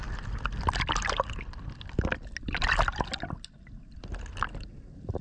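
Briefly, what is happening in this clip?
Water sloshing and gurgling with bubbles, heard on a camera moving through shallow water at and just below the surface. It comes as irregular surges over a steady low rumble.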